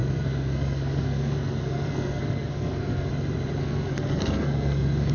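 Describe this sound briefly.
A vehicle's engine running steadily under way, with road noise and a faint steady whine.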